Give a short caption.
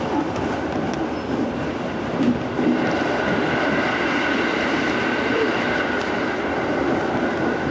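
JR Central 373 series electric train running at speed, heard from inside the car.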